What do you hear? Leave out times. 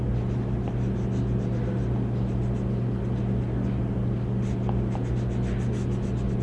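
Stylus tip scratching and tapping on an iPad's glass screen while shading.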